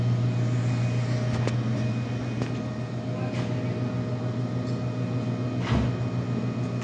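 Steady low hum of a building's ventilation system, with faint steady tones above it and a few light knocks, the loudest about five and a half seconds in.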